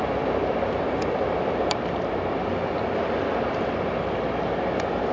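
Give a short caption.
Steady drone of a ship's engine running on the water, with a few faint sharp ticks over it.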